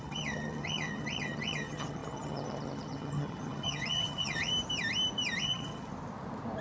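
A shepherd whistling commands to a border collie. First come four quick rise-and-fall notes, then after a short pause about five dipping notes: two different whistled signals for directing the dog.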